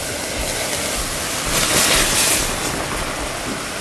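A pot of boiling water hissing and fizzing as washing soda is poured in, with a louder surge of hissing about two seconds in as the boiling water froths up at the soda.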